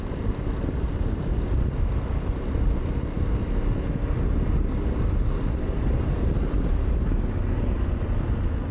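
Riding a motorcycle: steady wind rumble on the microphone over the motorcycle's running and road noise.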